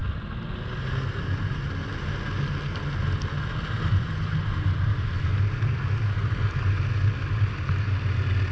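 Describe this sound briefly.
Snowmobile engine running steadily as the sled rides through snow, with wind buffeting the microphone.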